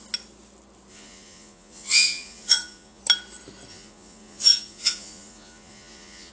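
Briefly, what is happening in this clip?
Glass mixing bowl clinking repeatedly as a utensil scrapes the rice and bean mix out of it. There are about fifteen short ringing clinks at irregular intervals, with a few soft scrapes between them.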